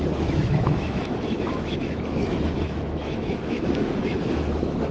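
Wind buffeting the microphone over open sea water, with a steady low rumble and a few faint ticks.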